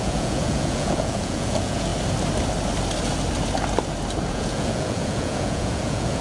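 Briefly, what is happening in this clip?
Fast river water rushing over rocks, with four-wheel-drive vehicles driving through it.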